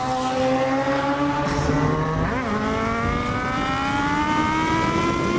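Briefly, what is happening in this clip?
A sport motorcycle's inline-four engine heard from on board at road speed.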